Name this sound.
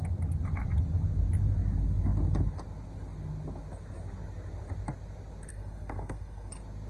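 metal parts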